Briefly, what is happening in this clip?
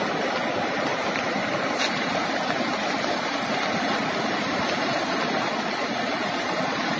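Muddy floodwater rushing steadily over flooded ground, one continuous sound of moving water.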